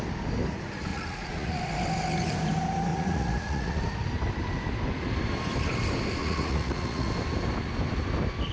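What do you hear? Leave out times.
Go-kart motor heard from onboard at race pace, its pitch climbing and dropping again and again as the kart speeds up and slows for corners, over a constant rushing noise.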